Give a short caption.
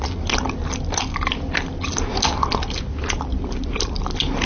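Bubblegum being chewed close to a microphone.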